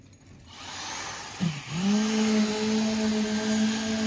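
Concrete needle vibrator running in fresh concrete to compact it. A rising machine sound dips briefly in pitch, then settles about two seconds in into a loud, steady hum.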